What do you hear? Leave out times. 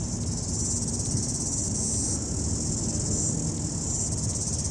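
A steady, shrill chorus of singing insects, one continuous high-pitched drone with a slight flutter, over a faint low rumble.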